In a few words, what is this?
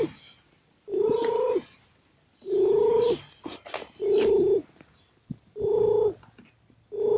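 cat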